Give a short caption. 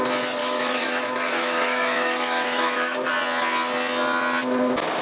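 Woodworking planing machines running.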